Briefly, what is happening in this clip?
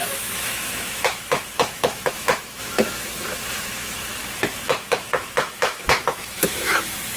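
Ground turkey sizzling as it browns in a frying pan, with a utensil tapping and scraping against the pan in several quick runs of strokes as the meat is broken up and stirred.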